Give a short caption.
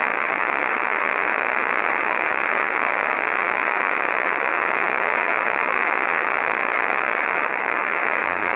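CB radio tuned to lower sideband putting out steady, band-limited static hiss through its speaker.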